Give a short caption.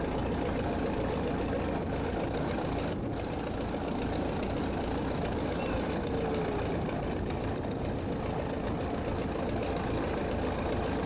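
The Hotspur IV passenger ferry's engine running steadily under way: a loud, even drone with a fast low pulsing, heard from the open deck with the wash of water alongside.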